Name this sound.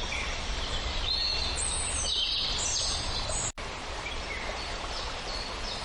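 songbird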